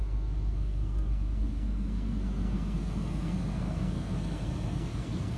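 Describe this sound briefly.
Pickup truck's diesel engine idling, heard from inside the cab as a steady low rumble.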